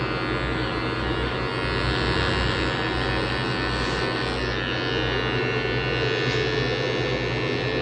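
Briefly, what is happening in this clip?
Electric finishing trimmer running with a steady buzz over a low hum.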